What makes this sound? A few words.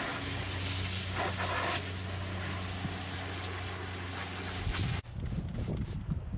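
garden hose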